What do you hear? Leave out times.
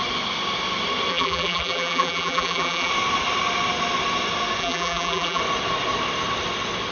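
Abellio ET 442 (Bombardier Talent 2) electric multiple unit moving slowly through the station hall, with a steady high whine and squeal over the rumble of the train.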